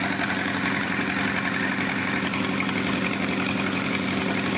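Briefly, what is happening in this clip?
Diesel engine started on a thermostart cold-start aid, running steadily.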